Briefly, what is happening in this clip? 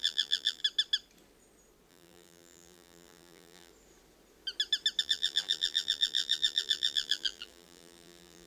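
Eurasian sparrowhawk calling in a rapid chattering series of repeated notes, the kek-kek-kek call.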